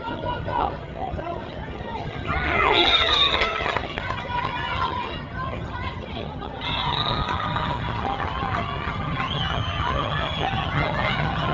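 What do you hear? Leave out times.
Sideline shouting and cheering from players and spectators at a flag football game, with high-pitched voices rising in several loud bursts over a steady background of outdoor noise.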